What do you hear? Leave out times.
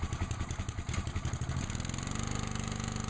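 Honda GCV190 engine on a gas pressure washer starting from a pull of the recoil starter and running on choke, a cold start after months unused.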